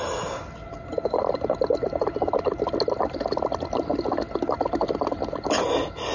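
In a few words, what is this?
bubbling straw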